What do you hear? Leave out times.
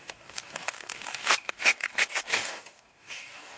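Thin metal plates of a Flexfire folding hobo stove clinking and clattering against each other as the stove is taken apart and the plates are stacked.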